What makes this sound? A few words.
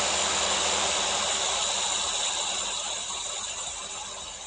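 blender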